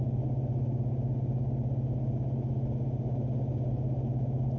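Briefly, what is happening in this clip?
Cabin drone from a 2013 Ford F-150's 5.0 V8 through a Flowmaster exhaust with a 40 series muffler, heard inside the cab as the truck picks up to 75 mph.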